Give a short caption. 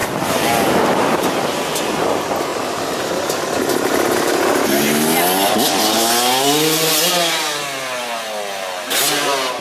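Motocross dirt bike engine revving hard on freestyle jumps, its pitch swooping up and down in quick throttle blips.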